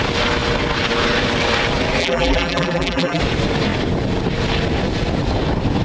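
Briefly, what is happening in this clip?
Eurocopter EC135 twin-engine helicopter climbing away after take-off: steady rotor and turbine noise.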